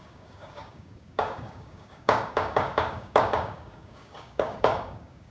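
Chalk writing on a blackboard: a run of about ten short, sharp strokes and taps of chalk on slate, bunched between about one and a half and four and a half seconds in.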